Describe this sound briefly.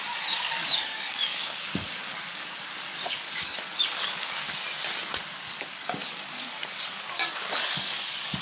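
Frog meat being stirred with two wooden spatulas in a wide aluminium pan over a fire: scattered scrapes and knocks of wood on metal over a soft sizzle. Many quick high chirps sound in the background.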